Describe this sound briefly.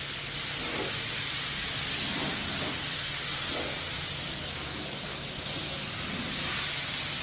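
Self-serve car wash high-pressure lance (Mark VII/WashTec Aquaspray) spraying a car's bodywork: a loud, steady hiss of water over the steady hum of the bay's pump.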